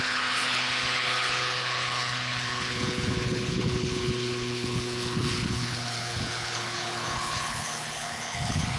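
Electric RC model airplane's motor and propeller droning steadily in flight, the pitch drifting slightly as it passes.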